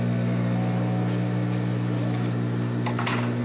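Steady low hum of an industrial overlock (serger) machine's motor running while it is not stitching, with a short burst of clicks a little over two and a half seconds in as fabric is handled at the machine.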